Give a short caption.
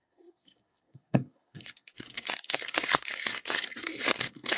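A baseball card pack's wrapper being torn open and crinkled by hand.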